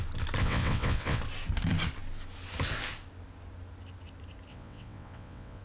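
Rapid clicking and tapping at a computer desk for about three seconds, with two louder knocks about one and a half and two and a half seconds in.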